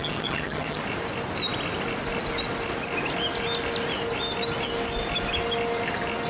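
Insects trilling in one steady, high, continuous tone, with short high chirps scattered through it.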